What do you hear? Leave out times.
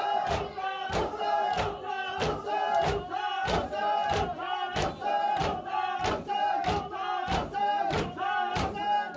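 A group of men chanting a noha together in unison while beating their chests in matam.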